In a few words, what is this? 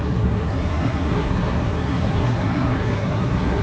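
dog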